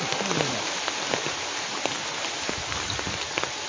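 Rain falling on a pond's surface: a steady, dense patter of drops.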